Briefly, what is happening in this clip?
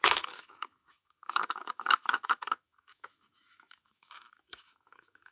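Plastic wrapping being torn and peeled off a Mini Brands surprise capsule in several short crinkly bursts, with sharp clicks from the hard plastic shell being handled and prised open.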